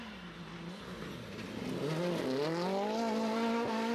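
Rally car on a gravel stage: its engine note falls and wavers as it slows for the bend, then climbs steeply about two and a half seconds in and holds high at full throttle as it powers away over the gravel.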